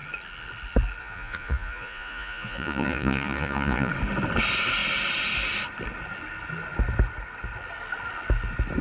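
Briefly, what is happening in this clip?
Scuba diver breathing through a regulator underwater.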